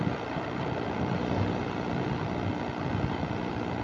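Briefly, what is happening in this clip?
Steady rumble of a moving passenger train coach, heard from its open door, with wind on the microphone.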